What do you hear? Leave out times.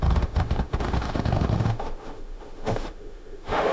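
Steel ruler scraping along and slitting the packing tape on a cardboard box, with the tape crinkling and cardboard rubbing in irregular strokes.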